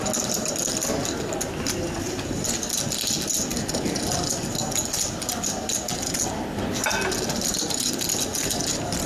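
Poker chips clicking together in a player's fingers at the table: faint, irregular small clicks, with one slightly louder click a little after six and a half seconds in.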